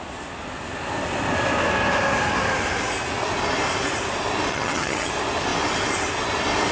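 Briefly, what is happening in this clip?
Intercity 2 double-deck train hauled by a class 147 electric locomotive passing at speed.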